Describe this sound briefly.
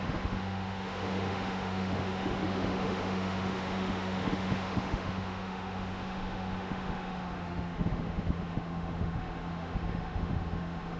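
Minari Stratos two-stroke boxer-twin paramotor engine driving its propeller at a steady in-flight cruise.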